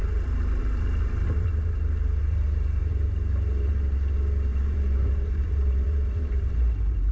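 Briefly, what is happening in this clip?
A small boat's motor running steadily while the boat is under way, heard as a loud, constant low rumble.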